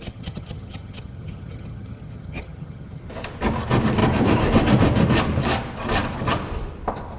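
Sanding cloth rubbed by hand over the flame sensor of a Toyo oil-fired space heater, scouring its deposits clean. A few scattered short strokes at first, then quicker, steadier rubbing from about halfway until near the end.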